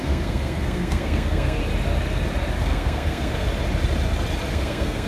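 Steady low rumble of distant city traffic, with no thunder.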